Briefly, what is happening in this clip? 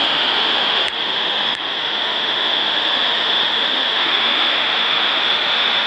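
White water rushing steadily over a river weir and churning in the stopper below it, with a few brief clicks where the footage cuts.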